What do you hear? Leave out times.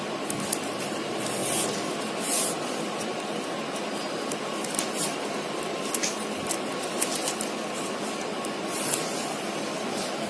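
Plastic wire weaving strips being pulled and worked through a tight plastic-wire weave by hand, giving short, scattered scratchy swishes over a steady background hiss with a faint steady tone.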